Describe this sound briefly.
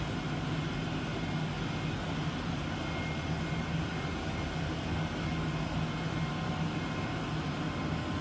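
Four-colour paper printing machine running steadily, a constant mechanical whir with a steady low hum as the paper web feeds over its rollers.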